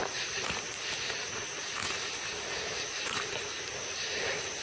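Three sharp knocks, evenly spaced a little over a second apart: a still-living gigged frog being struck on a rock to kill it.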